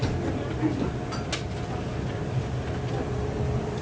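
Steady hiss with a low hum, with a single click about one and a half seconds in.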